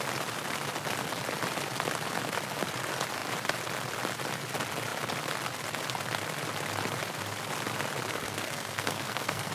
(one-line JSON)
{"title": "Wollombi NSW, Australia - Rain under the tent canopy", "date": "2014-11-16 07:30:00", "latitude": "-32.94", "longitude": "151.14", "altitude": "99", "timezone": "Australia/Sydney"}